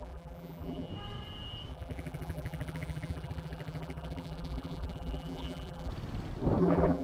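Street traffic heard from a slowly moving car: a motorcycle engine running with an even, rapid pulse. A brief horn sounds about a second in, and a short gust of wind noise hits the microphone about six and a half seconds in.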